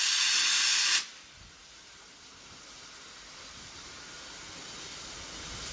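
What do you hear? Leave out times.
Double-headed steam locomotives, led by DR class 50 No. 50 4073, moving slowly with loud steam hissing from the cylinders and uneven low chuffs.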